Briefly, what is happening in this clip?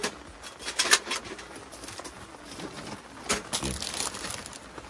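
Scattered sharp clicks and knocks, with a little crinkling, from kitchenware and food packaging being handled while a meal is prepared.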